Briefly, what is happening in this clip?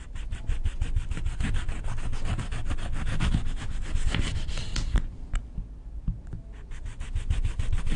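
Kitchen knife sawing back and forth through a lemon on a wooden cutting board, cutting it into thin slices. Several stretches of quick rasping strokes, each slice finishing with a sharp knock of the blade on the board.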